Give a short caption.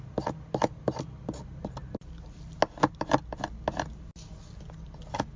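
Pink plastic sticker tool tapping and rubbing on an acrylic goo card as stickers are pressed down, in clusters of quick sharp clicks over a low steady hum.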